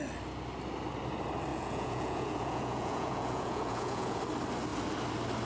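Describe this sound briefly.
Diesel engine of a Manitou telescopic handler running as the machine is driven.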